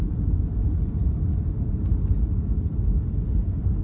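Jet airliner rolling along the runway after touchdown, heard from inside the cabin: a loud, steady low rumble of engines and wheels on the runway.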